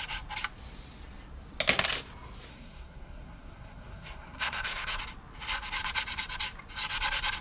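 A brush scrubbed rapidly back and forth over a plastic scale model's surface, blending in oil paint along the panel lines, in several short bursts of quick strokes. There is a single knock about one and a half seconds in.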